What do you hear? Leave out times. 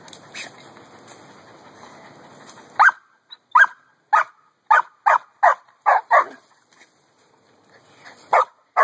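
Two dogs, an Akita and a blue merle Australian Shepherd, barking back and forth in short calls and clusters.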